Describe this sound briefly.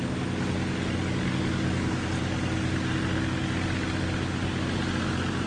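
Boat engine running steadily.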